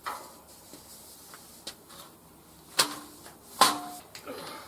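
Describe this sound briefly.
Welded aluminum dock frame being handled and stood on edge: a string of irregular knocks and clanks of the tubing, some with a short metallic ring.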